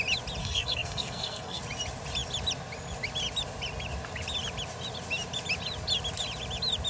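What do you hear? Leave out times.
A flock of young Silver Grey Dorking chickens peeping nonstop.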